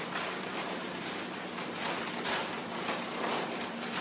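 Paper and plastic rustling and scraping as sealed bid envelopes and packages are torn open and stacks of documents are handled by several people at once, in uneven bursts over a steady low hum.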